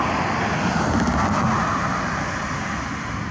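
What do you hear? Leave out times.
Vehicle noise: a steady rushing drone that slowly grows louder.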